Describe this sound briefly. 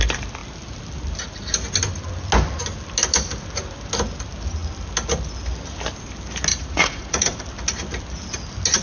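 Scattered sharp clicks and taps at irregular intervals from the metal fittings of a black boot-lid luggage rack being adjusted and tightened by hand on a car's boot lid.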